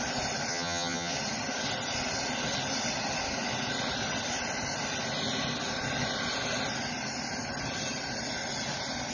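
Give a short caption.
Pump driving a hydraulic puller, running steadily with a hissing, rushing noise.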